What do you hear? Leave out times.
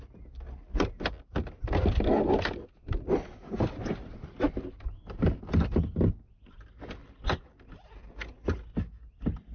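Scattered clicks, knocks and light thuds of plastic and metal as a Porsche Panamera rear door panel is pulled away from the door and worked loose.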